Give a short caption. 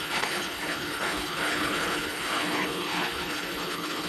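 CNC vertical milling machine running, a steady mechanical hum with one constant tone, as the table carries the vise-held workpiece in under the spindle's end mill.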